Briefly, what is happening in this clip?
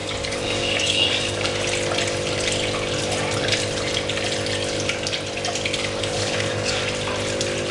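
Aquarium air stone and pump running: a steady bubbling, splashing water noise over a constant electric pump hum.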